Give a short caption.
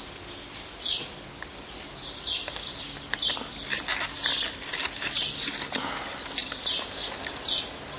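Young European goldfinches chirping.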